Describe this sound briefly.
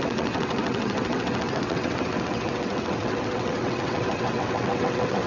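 XPX MDC-SD-330 servo-driven flatbed die-cutting machine running, its die stamping self-adhesive label stock in a fast, even rhythm over a steady machine hum.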